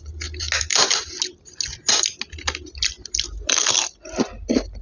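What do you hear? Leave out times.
Close-miked eating: chewing with many sharp, irregular crunches of crisp fried food such as papad or fried potato, mixed with softer wet mouth sounds.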